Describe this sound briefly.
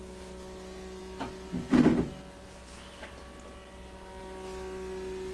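Steady mechanical hum at one pitch.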